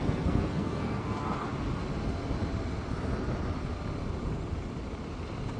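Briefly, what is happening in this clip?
Motorcycle running and slowing as it pulls in.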